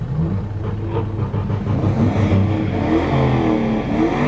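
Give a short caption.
Vehicle engines idling and being revved.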